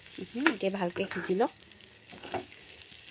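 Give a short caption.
Pork pieces frying and sizzling in curry in a pan while a metal ladle stirs them.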